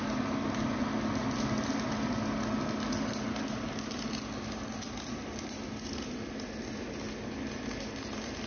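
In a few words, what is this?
welding arc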